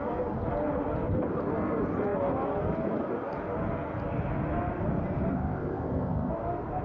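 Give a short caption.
Two drift cars running in tandem, their engines revving hard and rising and falling in pitch again and again as they slide, with tyres squealing underneath.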